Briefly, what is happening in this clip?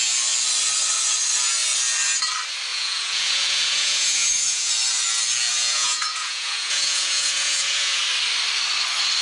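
Angle grinder cutting through aluminium bar stock: a loud, steady, hissing grind that starts abruptly.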